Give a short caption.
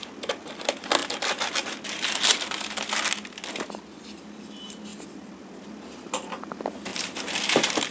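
Clear plastic wrapping on a cardboard toy box being slit with a utility knife and peeled off, crinkling and crackling in irregular rustles.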